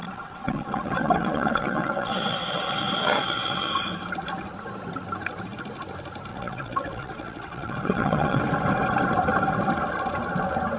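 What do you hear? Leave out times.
Scuba diver breathing underwater through an open-circuit regulator: three slow breaths, each with a hiss of air through the regulator and a rush of exhaled bubbles.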